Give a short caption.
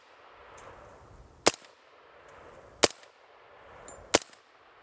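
Suppressed AR-15 (Midwest Industries rifle with a Silencer Inc. 5.56 suppressor) firing M855 ball in slow semi-automatic fire.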